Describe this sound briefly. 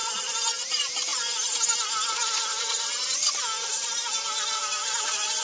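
Electric angle grinder fitted with a sanding disc, sanding the wooden slats of a pallet chair: a steady motor whine over a hissing rasp of abrasive on wood.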